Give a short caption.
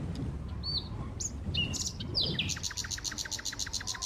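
Birds chirping in short calls.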